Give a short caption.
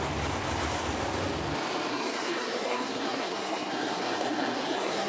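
Steady mechanical rumble of dirt-track modified race cars running slowly under a caution flag, heard from across the track.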